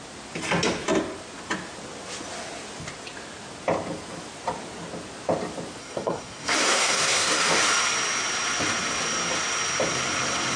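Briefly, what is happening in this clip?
A cordless drill boring out the window regulator's mounting rivets in a steel car door panel.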